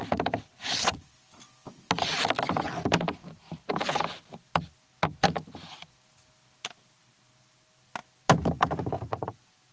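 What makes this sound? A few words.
hockey stick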